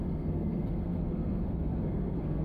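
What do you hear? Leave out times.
Cabin noise inside an Airbus A320 standing still before take-off: a steady low rumble with a steady hum, and a few faint clicks.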